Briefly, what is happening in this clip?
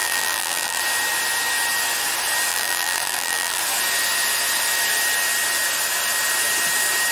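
Handheld hair dryer switched on.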